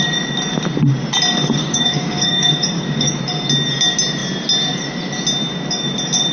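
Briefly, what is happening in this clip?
Bells on grazing livestock clanking and ringing irregularly as the animals move and feed.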